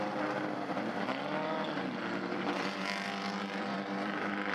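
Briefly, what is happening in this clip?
Engines of several Fiat race cars revving and passing, several at once, their pitch rising and falling as they go by.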